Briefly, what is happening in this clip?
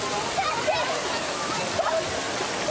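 Steady rush of water, with scattered voices calling and talking over it.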